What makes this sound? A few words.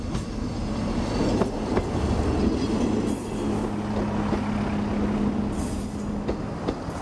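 diesel train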